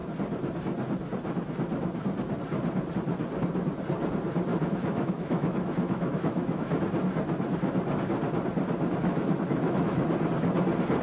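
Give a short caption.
Steam locomotive working hard under load, a dense rush of exhaust and running noise that grows louder.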